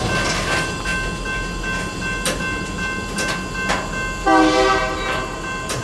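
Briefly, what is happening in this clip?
Freight cars rolling slowly to a stop.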